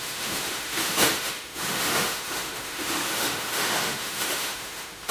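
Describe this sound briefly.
Clear plastic wrapping crinkling and rustling as it is pulled off an aluminum radiator.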